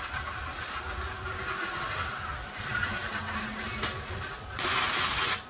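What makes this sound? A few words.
welder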